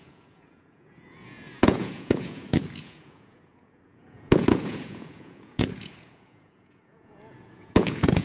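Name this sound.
fireworks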